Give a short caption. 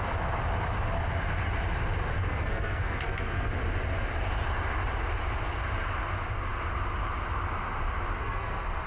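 Boeing 787-8's GEnx-1B turbofan engines spooling up to takeoff thrust.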